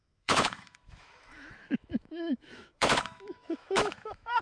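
HK G36C 5.56 mm carbine firing on full auto: a short burst about half a second in, another at about three seconds, then a single shot about a second later.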